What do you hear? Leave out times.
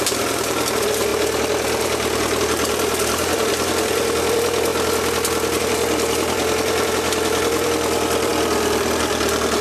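An old Valmet 86 ID tractor's diesel engine runs steadily at low throttle, pushing a front blade through brush.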